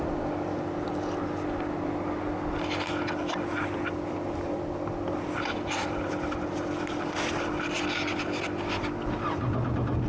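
Yamaha FX SVHO jet ski's supercharged four-stroke engine running at idle with a steady hum. About nine seconds in it gets louder and deeper.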